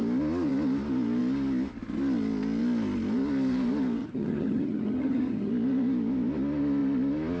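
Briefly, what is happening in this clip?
Dirt bike engine, heard from the rider's helmet, revving up and down constantly as the throttle is worked on a steep rocky hill climb, with a few brief cuts in power.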